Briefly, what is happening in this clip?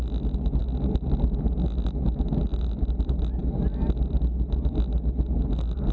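Wind buffeting the microphone of a camera on a road bike moving at race speed, a steady low rumble broken by many small clicks and rattles from the bike and road.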